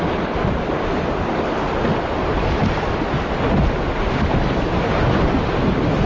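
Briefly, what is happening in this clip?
Rushing, broken water of a shallow river rapid churning around an open canoe's bow, with wind buffeting the microphone in low gusts.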